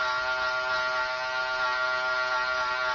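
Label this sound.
hair trimmer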